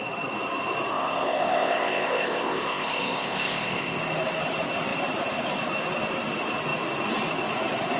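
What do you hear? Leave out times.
Steady outdoor background drone with a constant high-pitched whine, and faint voices murmuring in the background.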